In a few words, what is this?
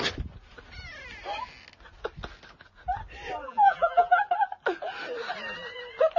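laughter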